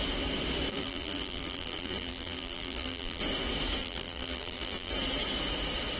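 Night insect chorus, crickets trilling steadily and high-pitched with a slight regular pulse, over a faint hiss.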